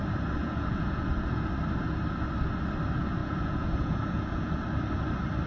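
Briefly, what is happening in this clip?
Caterpillar C15 diesel engine of a Kenworth T800 boom truck running steadily at idle, driving the hydraulics of the Altec crane as it is operated, with a steady whine over the engine note.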